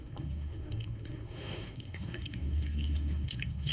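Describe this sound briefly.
Hands scooping and splashing in shallow muddy water, with drips and scattered small clicks.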